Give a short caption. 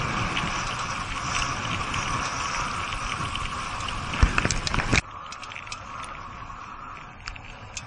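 Steady rushing wind and road noise on a camera riding along on a bicycle.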